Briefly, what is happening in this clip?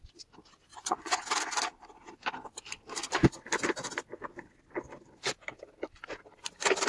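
Hand screwdriver with a Torx bit undoing the screws of a washer-dryer's metal heater and fan duct housing: scattered clicks and short bouts of metal-on-metal scraping as screws are turned out.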